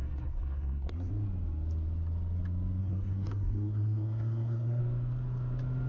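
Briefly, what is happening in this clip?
Nissan 240SX's four-cylinder engine, fitted with an aftermarket exhaust, heard from inside the cabin while driving.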